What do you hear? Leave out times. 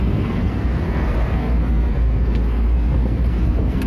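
Steady road and engine noise heard from inside a moving vehicle: a deep, even rumble with wind noise over it.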